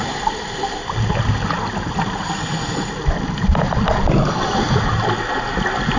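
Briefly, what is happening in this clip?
Scuba regulator breathing heard underwater.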